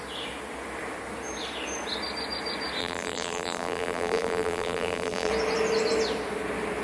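Small birds chirping again and again over a steady outdoor background noise with a low hum that grows a little louder about four seconds in.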